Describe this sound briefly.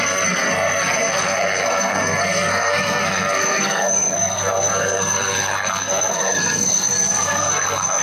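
HAL Cheetah helicopter running on the ground with its rotors turning: a steady high-pitched turbine whine over a low, even rotor drone.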